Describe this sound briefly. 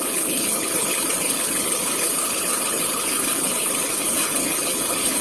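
Peugeot 407 engine idling steadily, warm, while being checked for an intake air leak; the mechanic traces the false air to a non-original inlet seal.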